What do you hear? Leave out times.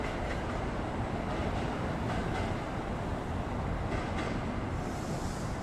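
MBTA commuter rail train running past on the tracks.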